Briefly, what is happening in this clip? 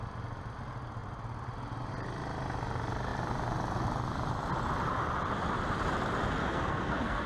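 Wind rushing over a helmet-mounted camera on a moving electric bicycle, mixed with road and traffic noise.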